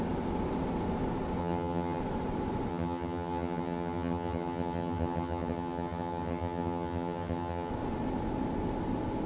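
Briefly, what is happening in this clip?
Steady road and engine noise of a car cruising on an expressway, heard from inside the cabin, with a steady whine running through it.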